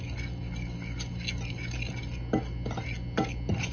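Metal fork stirring flour and seasoning in a bowl: soft scraping with a few sharp clicks of the fork against the bowl, mostly in the second half.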